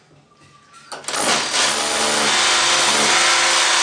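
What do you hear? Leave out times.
Cordless drill boring fixing holes into a wall for radiator bracket screws. It runs in two bursts.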